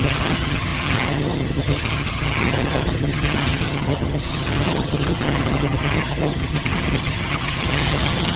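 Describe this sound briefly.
Wind buffeting the microphone and knobby mountain-bike tyres rolling fast over a dirt trail during a descent: a loud, steady rushing noise that swells and dips a little with the terrain.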